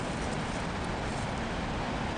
I went out to find frogs but it was a little too cold (47ºF) and way too windy so I recorded the sound of wind in the leafless trees, with a few wood frogs in the background. You can also hear Rhoda the puppy scrabbling in the leaves. There is a little wind noise on the microphone but not a lot considering. Recorded with Olympus LS-10 and LOM mikroUši pair with windbubbles